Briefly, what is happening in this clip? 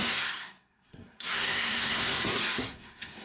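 Cordless drill with a small bit boring pilot holes through thin wooden strips.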